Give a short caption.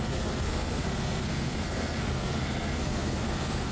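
Light aircraft's engine and propeller droning steadily from inside the cockpit.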